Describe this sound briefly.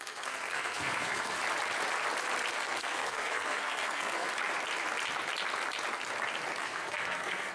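Audience applauding.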